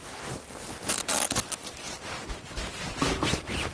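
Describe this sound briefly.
Hands-on handling noise: a large woven sack rustling, and wood knocking as it is put into a small metal fire pit.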